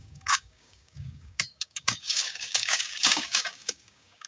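A cacao pod and a machete being handled on a stone: a few sharp clicks and clinks, then about two seconds of crackling and scraping.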